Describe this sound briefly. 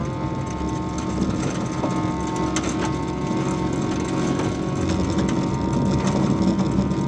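VW Polo 1.4 16V rally car's four-cylinder engine running hard at fairly steady revs, heard from inside the stripped cabin, with scattered sharp knocks and rattles from the car on the gravel road.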